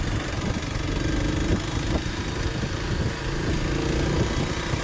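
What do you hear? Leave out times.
Dual-sport motorcycle running at a steady pace on a trail ride. The engine sound is mixed with a dense, even rushing noise that holds at a steady level throughout.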